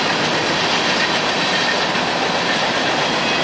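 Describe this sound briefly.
Freight cars of a mixed manifest train, covered hoppers and tank cars, rolling past: a steady noise of steel wheels running on rail.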